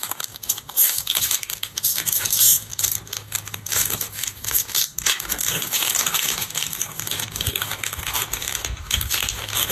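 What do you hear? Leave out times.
Clear plastic packaging bag crinkling as it is handled and opened, an irregular run of crackles.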